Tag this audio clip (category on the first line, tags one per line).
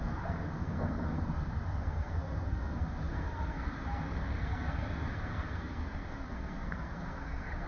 Soundscapes > Nature
data-to-sound
nature
alice-holt-forest
sound-installation